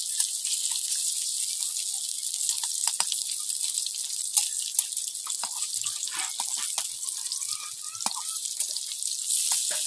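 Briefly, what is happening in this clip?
Leaf-wrapped banana-flower parcels shallow-frying in hot oil in a karai: a steady sizzle with scattered crackles and pops of spitting oil.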